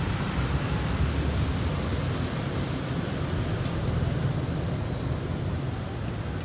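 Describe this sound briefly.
Steady road traffic: motorbikes and cars passing on a busy street, a continuous low engine rumble.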